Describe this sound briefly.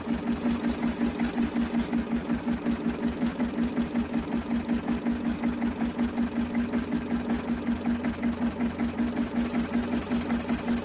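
R.A. Lister diesel engine driving a generator, running steadily with an even, rapid exhaust beat.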